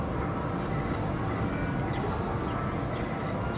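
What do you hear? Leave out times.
Busy shopping-mall crowd ambience: many footsteps clicking on a hard floor over an indistinct murmur of voices.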